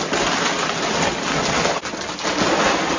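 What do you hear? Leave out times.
Dry chicken feed (black sunflower seed, cracked corn and layer pellets) poured from bags into a plastic bin and stirred with a wooden stick.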